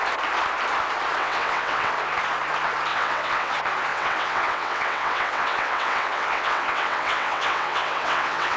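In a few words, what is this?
applause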